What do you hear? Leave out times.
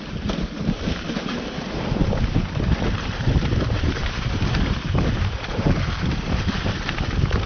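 Wind rushing over the camera's microphone as an enduro mountain bike rides fast down a leaf-covered forest trail, with tyre noise on the dirt and frequent clicks and knocks of the bike rattling over bumps.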